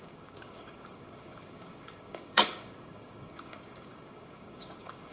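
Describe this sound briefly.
Close-up chewing of raw shrimp, with soft wet mouth clicks throughout.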